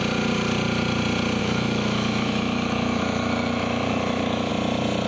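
A small motorboat's engine running steadily, with no change in pitch, while the boat is under way through the water.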